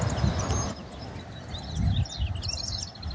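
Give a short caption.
Small birds chirping.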